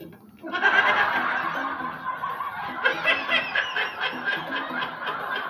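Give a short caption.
Laughter and chuckling from a video played back through a speaker.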